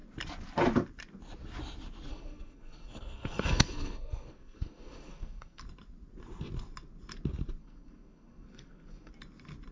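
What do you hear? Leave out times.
Close handling noise of equipment being fitted by hand: irregular clicks, taps and rubbing.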